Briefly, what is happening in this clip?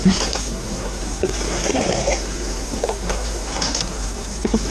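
Light, irregular clicks and knocks of metal mugs and camp cookware being handled while making coffee.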